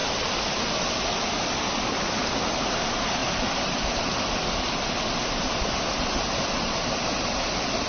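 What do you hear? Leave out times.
Small woodland waterfall cascading over moss-covered rock ledges: a steady rush and splash of falling water.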